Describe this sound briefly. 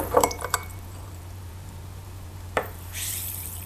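Metal tweezers clinking against small glass jars and small metal parts being handled in liquid.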